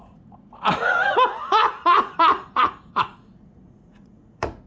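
A man laughing in excited surprise, a run of about seven short bursts of laughter. Two sharp clicks follow near the end.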